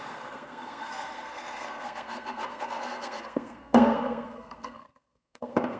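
Chalk scraping steadily on a chalkboard as a circle is drawn, then a sharp knock about three and a half seconds in and a shorter one near the end.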